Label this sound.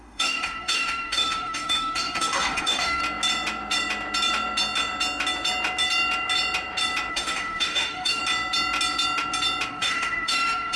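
crossing bell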